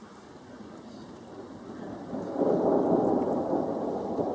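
Rain falling, with a roll of thunder that swells in about halfway through and stays loud, a deep rumbling noise.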